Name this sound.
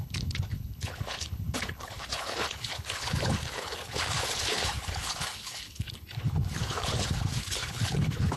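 mud squelching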